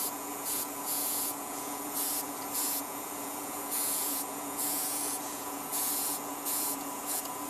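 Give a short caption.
Airbrush spraying paint in many short hissing bursts, the trigger pulled and released again and again for light passes, over a steady motor hum.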